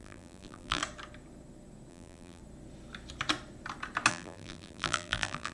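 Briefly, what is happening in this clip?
Typing on a computer keyboard in short clusters of keystrokes with pauses between them, as code is edited and a terminal command is typed.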